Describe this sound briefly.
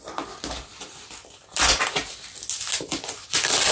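Cardboard mailer box being opened by hand.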